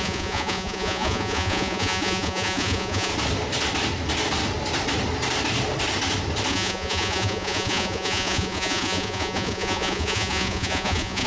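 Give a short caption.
Passenger train running along the line, heard from inside the carriage vestibule: a steady low rumble with frequent sharp rattling clicks.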